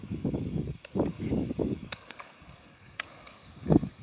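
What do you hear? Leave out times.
Insect chirping in a steady, even pulse, high-pitched, over irregular low rumbling gusts, with a few sharp clicks.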